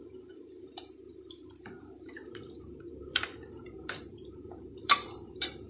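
Steel ladle stirring lentils, tomatoes and spice powders in water in a pressure cooker pot, the liquid sloshing, with a few sharp clinks of the ladle against the pot, the loudest about five seconds in. A steady low hum runs underneath.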